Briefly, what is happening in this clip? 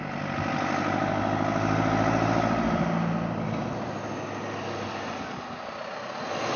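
Turbocharged 4BT Cummins four-cylinder diesel in a Ford F-350 pickup driving, its engine pitch rising and falling as it accelerates and eases off.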